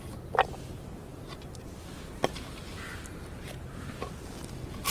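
Knife and round wooden cutting board being handled while vegetables are cut: a few sharp knocks and clicks, the loudest about half a second in and about two and a half seconds in, with a double tap near the end.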